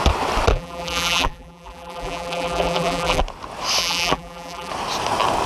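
Water rushing and splashing as inflow jets pour into concrete fish-hatchery raceways, with several sharp knocks and two brief drops in the sound.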